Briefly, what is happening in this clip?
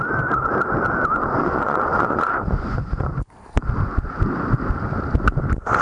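Wind buffeting an action camera's microphone, with water rushing past as a kiteboard runs fast over choppy sea; the sound is muffled and steady.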